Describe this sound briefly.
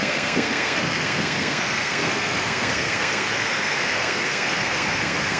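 Heavy rain pouring down in a steady, loud hiss, streaming onto a wet road.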